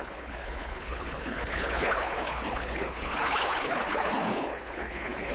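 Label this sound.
water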